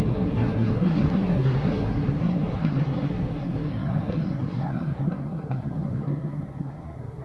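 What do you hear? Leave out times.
Car interior noise while driving on wet streets.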